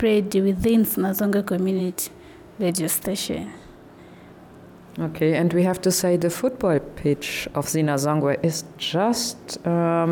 IT teaching room, Sinazongwe Primary School, Sinazongwe, Zambia - Nosiku living and adjusting her dreams...
Nosiku Dorothy Mundia was one of only very few young women who came to join our ZongweFM training and broadcasts; and she was the only one to stay long enough for us to achieve quite some work together… in this excerpt from our first recording together, she tells us about the sports programme she does with recordings from the very nearby local pitch…
We recorded the interview in the IT class room next to the Zongwe FM studio after one of my first training sessions with Zongwe team in June 2018. The radio transmitter is housed in this room; that’s the white noise in the background.